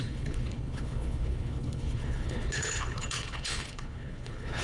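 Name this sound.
wrench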